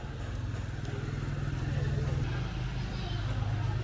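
An engine running steadily, a low hum that grows a little louder about two seconds in.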